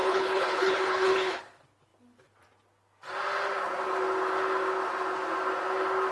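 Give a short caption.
Hand-held immersion blender running at high speed in a steel cup, blending a smoothie of frozen berries, banana, chia seeds and coconut milk, with a steady motor whine.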